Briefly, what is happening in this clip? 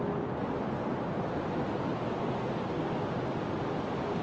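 Steady outdoor rushing noise with no distinct calls or impacts.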